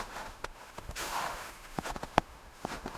river Drava, Loka - stones, snow
Starše, Slovenia